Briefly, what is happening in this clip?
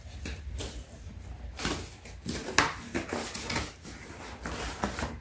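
Cardboard shipping box being pried and torn open where it is stapled shut, the stiff cardboard crackling, scraping and rustling in irregular snaps.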